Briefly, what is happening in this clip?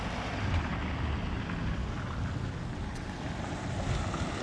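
Road traffic on wet streets: cars passing with a tyre hiss that swells and fades several times over a steady low rumble.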